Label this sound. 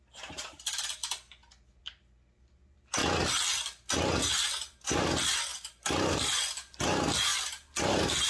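chainsaw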